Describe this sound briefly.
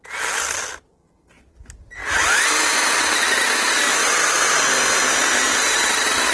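Worx 5-inch 20V battery mini chainsaw cutting through a thick log. After a few knocks and a short blip of the saw.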